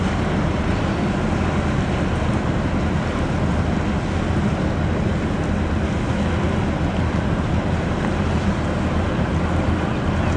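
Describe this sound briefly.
Steady wind noise on the microphone, a continuous low rumble, mixed with the wash of water.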